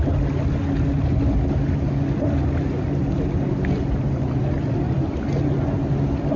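Steady low hum of a motor, with small waves lapping at the shoreline.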